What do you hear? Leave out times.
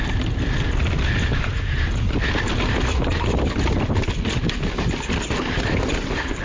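Mountain bike descending a rough trail at speed: wind buffeting the microphone and a constant clatter and rattle of the bike over the ground, with a faint high whine coming and going.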